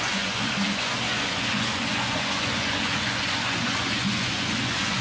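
Steady rush of water splashing and pouring into a koi pond.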